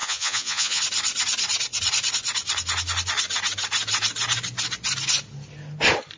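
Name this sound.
sandpaper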